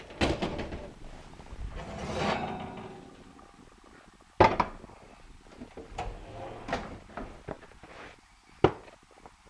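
Kitchen oven door opening with a knock, then a quick rattle as the oven rack slides out. A heavy blue enamelled pot is lifted out and set on the gas stove's grate with a couple of sharp clanks about four seconds in, and another sharp knock comes near the end as the oven door is shut.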